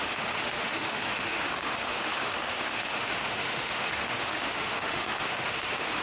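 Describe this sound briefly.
Heavy rain falling steadily: a dense, even hiss with many close drops ticking on leaves.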